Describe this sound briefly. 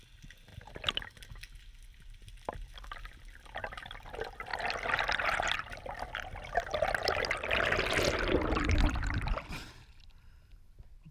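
Underwater ambience: a low steady rumble with scattered sharp clicks.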